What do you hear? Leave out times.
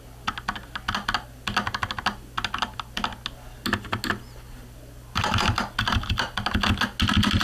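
Typing test on a Keychron K4v2 mechanical keyboard rebuilt with lubed Gateron Milky Yellow linear switches and tape-and-polyfill sound dampening: keystrokes come in short runs with brief pauses.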